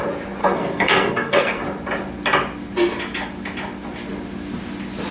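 A bar clamp being adjusted and tightened down on a metal straight edge over a wooden panel: scattered clicks and knocks of metal and wood, roughly one a second, with a louder knock near the end.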